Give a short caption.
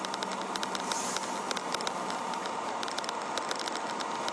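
Western Star quad-axle tipper truck on the move: a steady, loud rush of engine and wind noise picked up on the cab roof.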